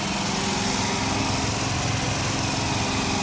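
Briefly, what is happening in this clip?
A small engine running steadily at a constant speed over a background of outdoor noise.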